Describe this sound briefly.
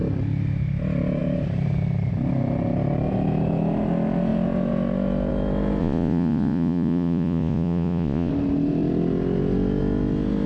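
2020 Kawasaki Ninja 400's parallel-twin engine heard onboard while riding a track, its revs rising and falling again and again as the throttle is opened and closed through the corners.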